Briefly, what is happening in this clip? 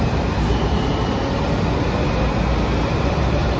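Washington Metro 6000-series railcar running from inside the car: a steady rumble of wheels on rail, with a faint whine rising slowly in pitch as the train gathers speed.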